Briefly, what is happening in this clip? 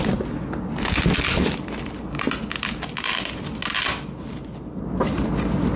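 Clear plastic wrapping crinkling and rustling as it is handled, with scattered sharp clicks and taps.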